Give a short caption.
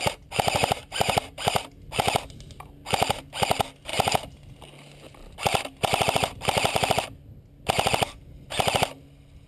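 Airsoft gun firing on full auto in short bursts of rapid BB shots.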